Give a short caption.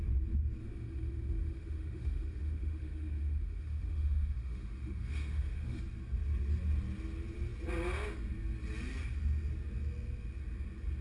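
Several motorcycles riding in a group, engines running.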